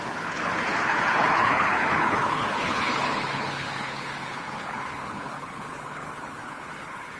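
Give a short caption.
A vehicle passing by.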